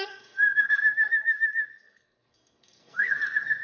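Amazon parrot whistling: a quick rising call, then a long whistle held on one pitch with a fast warble. After a pause about halfway, a second whistle sweeps up and holds with the same warble.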